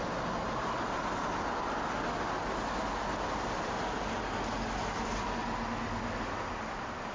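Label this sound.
engine noise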